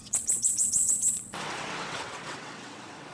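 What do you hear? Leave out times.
Baby marmoset giving a run of very high-pitched chirps and short squeaks.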